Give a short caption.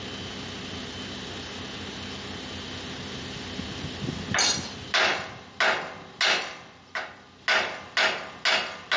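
Hammer striking a steel frame joint with sharp, ringing blows.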